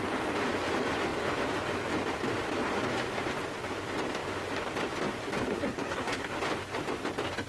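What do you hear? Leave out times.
Rain falling on the roof and windows of a Toyota 4Runner, heard from inside the cargo area.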